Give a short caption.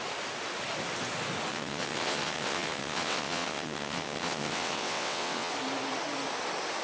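Steady rush of water spilling and splashing over small concrete weirs between fish-farm pools.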